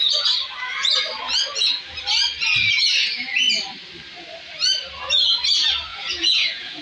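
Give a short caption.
A flock of small aviary birds chirping and chattering together: many short, high calls overlap, with denser, louder bursts now and then.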